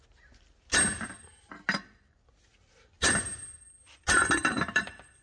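Hammer blows on a socket used as a drift, driving the rear wheel bearing out of a 2014 Nissan Versa's brake drum hub: four sharp metal strikes with a ringing tail, roughly a second apart, the second one lighter. The bearing is almost out.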